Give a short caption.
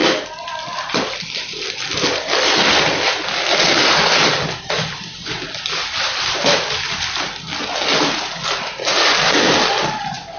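Black plastic bag wrapping and packing tape crinkling and crackling in irregular bursts as a long parcel is unwrapped by hand, with a couple of short pauses.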